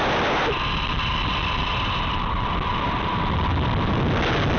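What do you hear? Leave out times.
Loud wind rushing over the microphone of a rider speeding down a zip line.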